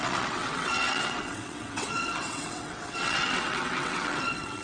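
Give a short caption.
Plastic-coated wire hanger making machine running through its cycle.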